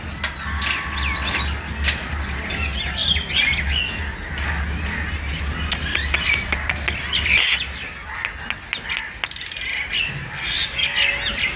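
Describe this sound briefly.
Birds chirping and squawking on and off.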